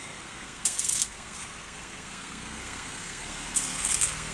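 Stick arc welding a sheet-steel patch onto a scooter's exhaust silencer: the arc sizzles steadily, with louder spells about a second in and again near the end.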